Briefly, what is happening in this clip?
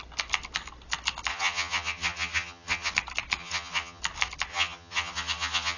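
Fast typing on a clicky mechanical keyboard.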